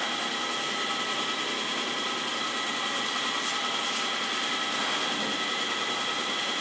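Mitsubishi CNC gear hobbing machine running: a steady machine hum and hiss with several constant high whining tones held throughout.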